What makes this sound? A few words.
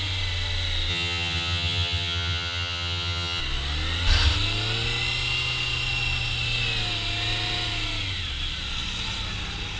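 motorcycle engine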